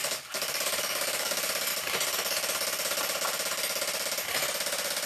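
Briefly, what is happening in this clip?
M4-style gel blaster rifle firing on full auto: one long, unbroken burst of rapid mechanical shots. It starts a moment in with a brief stutter.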